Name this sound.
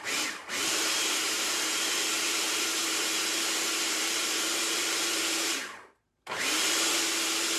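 food processor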